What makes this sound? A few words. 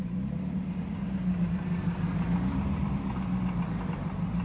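sports car engine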